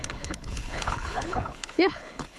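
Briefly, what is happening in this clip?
Mountain bike riding fast down a dirt singletrack: a low rumble of tyres on dirt and wind, with a steady run of clicks and rattles as the bike goes over roots and bumps.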